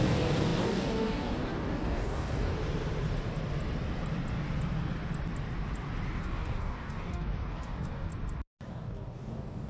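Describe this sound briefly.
A fixed-wing aircraft, likely a jet airliner, passes low overhead.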